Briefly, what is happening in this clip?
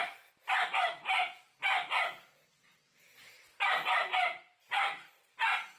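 Hunting dog barking at a monitor lizard held at bay by its tail. About twenty short barks come in quick runs, broken by two short pauses.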